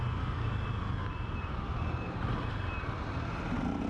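Motorcycle engine running steadily while riding, with wind and road noise. Faint short high beeps repeat in the background.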